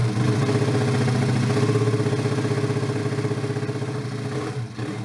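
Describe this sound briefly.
Honda CB350 racer's parallel-twin four-stroke engine running on a stand with small swells in speed.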